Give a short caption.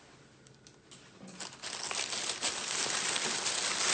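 A plastic poly mailing bag crinkling and rustling as it is opened and bubble-padded packets are pulled out.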